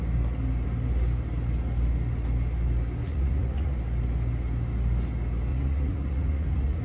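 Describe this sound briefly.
Steady low rumble that runs without change, with faint small clicks now and then.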